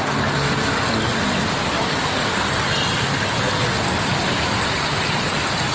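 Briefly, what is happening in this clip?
Water splashing steadily into a koi pond from an inlet, a continuous rush of falling water.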